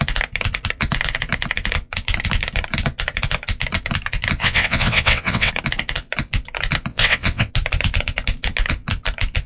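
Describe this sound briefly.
Continuous fast typing on a Zuoya GMK84 (Boyi LS01) mechanical keyboard with KTT Kang White linear switches and dye-sublimated PBT Cherry-profile keycaps: a dense, steady stream of keystrokes, close-miked.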